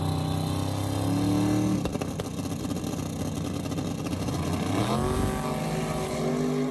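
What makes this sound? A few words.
race car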